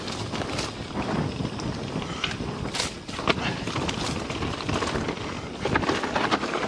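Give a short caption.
Scor 4060 ST mountain bike descending a dirt and rocky singletrack at speed: steady wind rush on the microphone over the tyres rolling on the trail and the bike rattling, with a few sharp knocks from hits on the rough ground.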